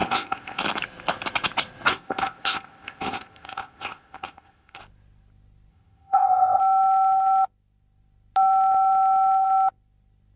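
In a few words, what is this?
telephone tone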